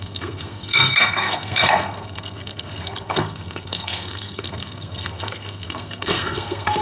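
Whole spices (bay leaves, peppercorns, cardamom, fennel seeds, cinnamon) frying in hot oil and butter in a steel pot, with a steady soft sizzle. A spoon stirs them, scraping loudly against the pot twice about a half and one and a half seconds in.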